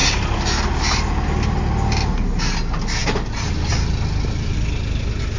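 Tractor's diesel engine running steadily, with irregular knocks and rattles over it.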